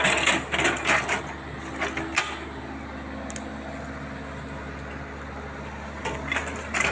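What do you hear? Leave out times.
XCMG mini excavator's diesel engine running steadily under hydraulic load while digging. Over it come repeated sharp cracks and crunches as the bucket breaks through wood and brush.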